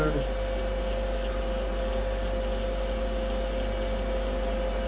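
Steady electrical mains hum: a low drone with a faint high tone held over it.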